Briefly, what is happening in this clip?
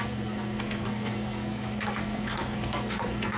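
Keys of a computer keyboard clicking as text is typed into a sign-in form.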